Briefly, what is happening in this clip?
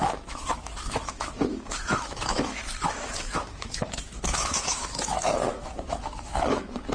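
Refrozen freezer frost being bitten and chewed: a dense, unbroken run of crisp crackling crunches.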